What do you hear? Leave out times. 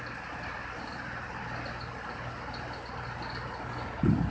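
Clicks and knocks as the phone is handled and set down.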